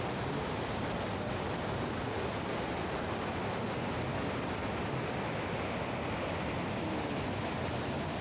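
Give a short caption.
Rain-swollen, muddy river rushing fast through its channel, starting to flood: a steady, even rush of water.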